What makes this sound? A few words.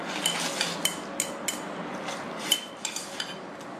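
chopsticks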